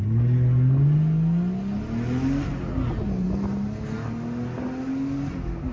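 Turbocharged Toyota 1G-FE straight-six of a Lexus IS200, with a straight-piped 2.5-inch exhaust, accelerating through the gears, heard from inside the cabin. The engine note climbs for nearly three seconds, drops at an upshift, climbs again and drops at a second shift near the end, then holds steady.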